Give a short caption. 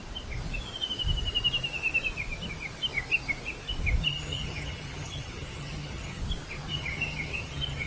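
Wild songbirds chirping and singing.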